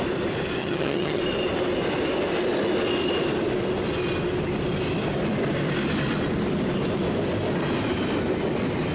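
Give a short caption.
Intermodal freight train rolling past at speed: steel wheels on double-stack well cars and trailer flatcars clatter along the rails with a steady hum. Faint high wheel squeals come and go.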